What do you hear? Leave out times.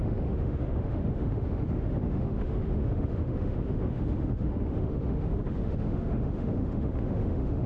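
Steady low rumble of wind and tyre noise from a car cruising at highway speed, with wind buffeting the microphone.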